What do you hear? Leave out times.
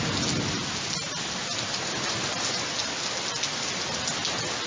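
Steady rain falling.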